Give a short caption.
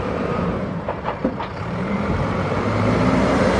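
Caterpillar TH406 telehandler's turbo diesel engine running and revving as the boom comes down and the machine moves off.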